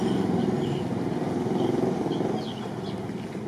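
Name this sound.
vehicle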